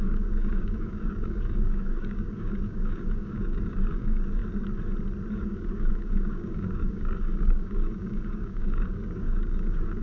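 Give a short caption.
Steady low rumble of a ride along paved paths: tyre and wind noise picked up by a camera mounted on the moving vehicle.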